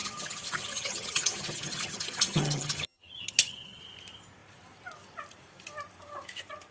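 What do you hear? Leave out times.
Tap water running and splashing onto a plucked chicken carcass as it is rubbed clean in an enamel basin.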